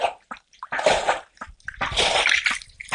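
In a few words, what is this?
water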